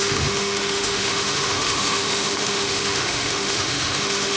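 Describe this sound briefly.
Strands of ground-rice paste pressed from a bhujia maker into hot oil in a kadhai, sizzling and crackling steadily as they deep-fry. A steady low hum runs underneath.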